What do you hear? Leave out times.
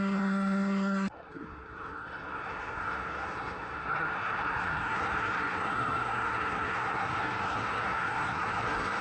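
Onboard sound of a Bixler RC foam plane.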